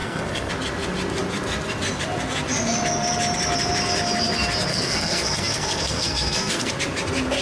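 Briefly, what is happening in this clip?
Paintbrush bristles scratching and dabbing paint onto a board in short, faint bursts of quick strokes, coming several times.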